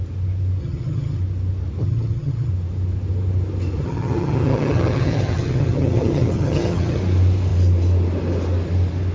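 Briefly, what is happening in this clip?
A diesel passenger train approaches and passes close by at speed over a level crossing, with a steady low drone throughout.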